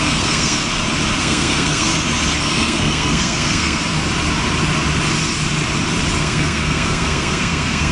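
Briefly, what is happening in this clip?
Saab 2000 turboprop taxiing, its Allison AE2100 engines and six-bladed propellers running with a steady low drone.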